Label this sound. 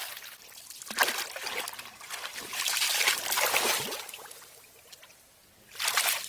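water splashing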